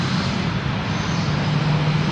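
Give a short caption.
KTM ETS electric multiple-unit train running past.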